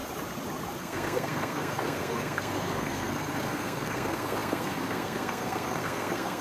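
Shallow rocky stream trickling and burbling, faint and steady, growing a little louder about half a second in.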